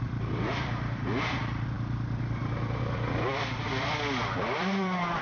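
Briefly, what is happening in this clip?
KTM 450 SX dirt bike's single-cylinder four-stroke engine running close to the rider's helmet.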